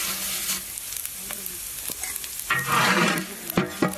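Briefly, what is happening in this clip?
Cumin seeds sizzling in hot oil in a large metal pot, with a metal spatula scraping and stirring them across the pot's bottom in two louder rushes.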